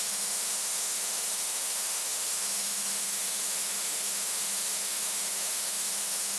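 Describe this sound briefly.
DMG MORI CMX1100V vertical machining center high-speed milling an aluminium block with a Sandvik end mill in a hydraulic holder, with coolant spraying. Its sound is a steady, even hiss over a constant low hum.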